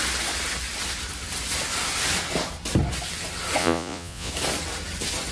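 Rustling and handling of packaging as a boxed set of hydraulic disc brakes is unpacked, with a few light knocks.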